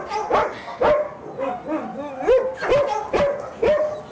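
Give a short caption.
Dogs barking and yipping excitedly.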